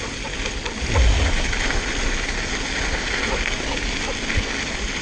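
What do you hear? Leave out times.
Giant Trance Advanced SX full-suspension mountain bike rolling along a gravel desert trail: knobby tyres crunching and crackling on loose grit, over a low rumble from air on the microphone.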